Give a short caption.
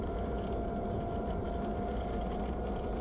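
Steady motor whine that drifts slowly in pitch, over low rumble and wind noise, from a small vehicle in motion.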